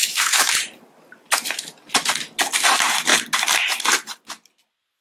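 Pepper mill grinding black pepper in rapid crunching strokes: a short burst of grinding, a brief pause, then a longer stretch that stops a little before four and a half seconds in.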